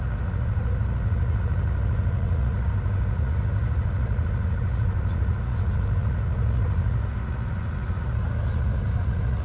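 Diesel engines of a JCB 3DX backhoe loader and the tractors beside it running steadily: a continuous low engine hum with no sudden events.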